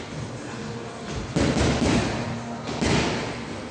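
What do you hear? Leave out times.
Boxing gloves punching a hanging heavy bag, each hit a sharp thud that rings on in the hall.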